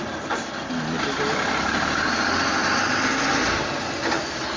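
Refuse truck engine running as the truck pulls away along the road, the noise swelling for a second or two and then easing, with a couple of short knocks.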